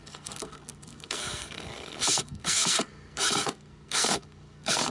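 Cordless drill driving a screw into a wooden board: a short steady run, then about five short loud bursts of the drill motor in quick succession.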